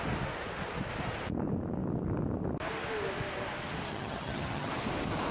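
Wind rushing over the microphone with surf noise behind it and faint voices. About a second in, a stronger low rumble of wind buffeting lasts about a second and muffles the rest.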